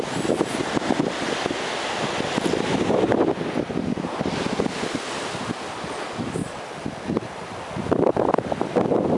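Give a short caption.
Strong wind gusting over the microphone, with Atlantic surf breaking in the background.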